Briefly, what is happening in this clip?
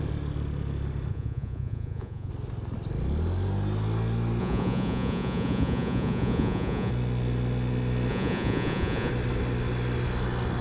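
GY6 scooter engine running while riding.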